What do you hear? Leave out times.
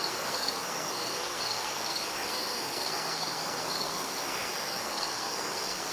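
Crickets chirping in a faint, steady chorus: one high chirp repeats in an even pulse over a continuous higher trill.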